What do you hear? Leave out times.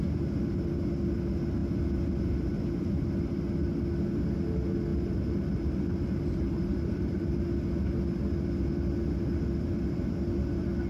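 Boeing 737-800's CFM56-7B jet engines idling, a steady drone with a constant low hum and a faint high whine, heard from inside the cabin over the wing.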